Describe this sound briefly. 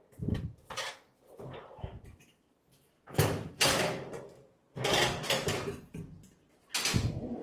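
Steel filing-cabinet drawer being pulled up and out of the cabinet body: sheet metal scraping and knocking against sheet metal in a series of short bursts.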